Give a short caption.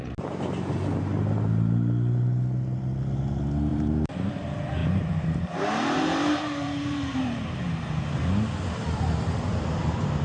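Several modified sports cars driving past one after another, their engines revving as they pull away, the pitch of each rising and falling as it passes.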